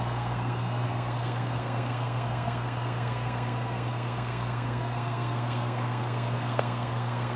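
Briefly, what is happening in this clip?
Aquarium filter running: a steady low hum.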